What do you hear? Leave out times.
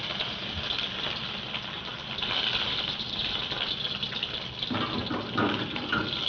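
Flour-dusted fish frying in hot oil in a wok, with a steady sizzle.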